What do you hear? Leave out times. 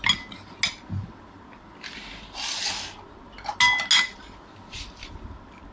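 A metal spoon clinking against a ceramic plate and mug.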